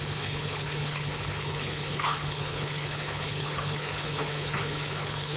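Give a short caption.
Fish, tomato and carrot biryani base frying in oil in a cooking pot: a steady sizzle while it is stirred, with a few sharp clicks scattered through.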